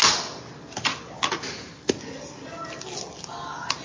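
Kitchen knife chopping down onto a plastic cutting board while raw chicken is cut: two sharp knocks right at the start, then a few lighter, scattered taps and clicks.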